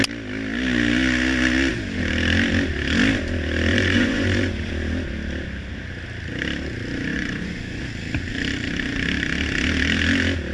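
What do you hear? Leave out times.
Racing ATV engine revving up and dropping off again and again as the throttle is worked, heard close up from the quad itself, with some clatter over the rough trail.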